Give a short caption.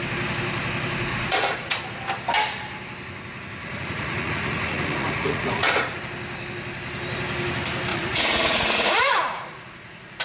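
Pneumatic impact wrench hammering on a truck engine's connecting-rod cap bolts in several runs, loosening them, with two louder bursts where the air motor spins up in a rising whine.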